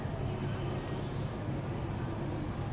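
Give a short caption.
Steady low drone of the Diamond Princess cruise ship's engines running at the quay.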